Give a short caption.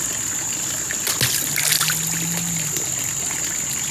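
A Nest thermostat tossed into shallow pond water.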